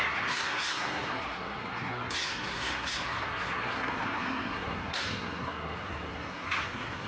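Steady street and traffic noise, with several short sharp clanks and knocks from the steel shipping frame being handled and taken apart.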